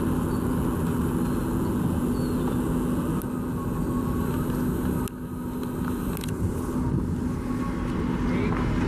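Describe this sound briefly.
City street traffic: a steady rumble of passing cars with a low hum underneath, broken by a few sharp clicks.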